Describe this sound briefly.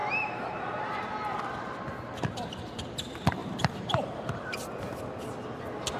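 Tennis rallies: a series of sharp ball strikes off rackets and bounces on the court over a steady crowd murmur.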